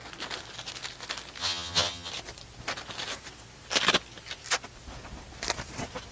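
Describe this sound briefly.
Handling noise of cable management: irregular clicks, taps and scrapes as computer cables and plastic cable-management parts are moved and worked into place.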